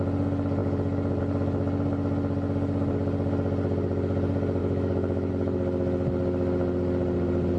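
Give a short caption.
Nissan 350Z's 3.5-litre V6 idling steadily.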